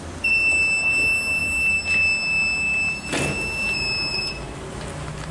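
Heat press timer buzzer sounding one steady high beep for about four seconds, the signal that the pressing time is up. A single knock from the press comes partway through.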